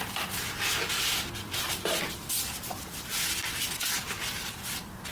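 Paper rustling as stiff cards are slid out of a Louis Vuitton paper envelope by gloved hands: a string of short, irregular scrapes and crinkles.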